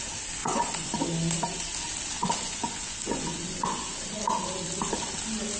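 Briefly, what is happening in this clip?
Chopped raw potato dropping into hot oil with mustard seeds in a kadai, sizzling steadily from the moment it goes in. A wooden spatula knocks and scrapes against the steel bowl and the pan throughout.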